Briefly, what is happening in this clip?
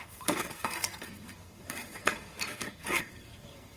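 Fishing tackle being handled after a fish is netted: irregular light clicks, clinks and knocks with brief rustling.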